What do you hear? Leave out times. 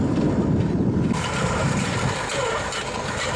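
Tractor running while pulling an inter-row cultivator through the soil between maize rows.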